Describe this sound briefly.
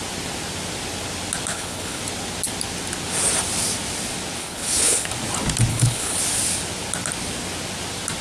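Computer mouse clicking.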